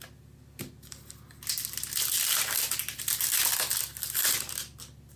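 Foil wrapper of a Magic: The Gathering Crimson Vow booster pack being torn open and crinkled by hand: a run of rustling crackles lasting a few seconds, after two light clicks near the start.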